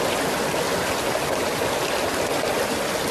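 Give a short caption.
Steady rain falling: an even hiss of many drops, with the odd louder drop standing out.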